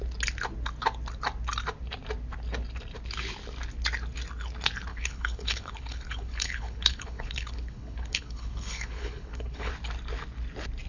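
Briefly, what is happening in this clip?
Close-miked eating sounds: a person chewing and biting food, with many small wet crunches and crackles, over a steady low hum.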